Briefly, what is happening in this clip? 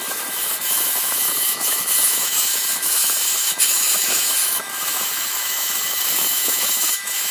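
Wood lathe spinning a glued-up blank of bamboo chopsticks and epoxy resin while a hand-held turning tool cuts into it: a steady hissing scrape with scattered brief clicks.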